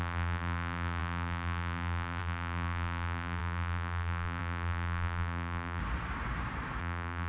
Kopernikusstraße, Linz, Austria - Autobahn traffic dominates the soundscape but the park is beautiful
The northend of Bindermichl park where the autobahn emerges from the tunnel below. For your eyes is a beautiful linear park planted with native and exotic trees, bushes and flowers. For your ears only traffic. This was recorded beside a row of metal pillars overgrown with vines bearing very large green beans.
Oberösterreich, Österreich, 9 September 2020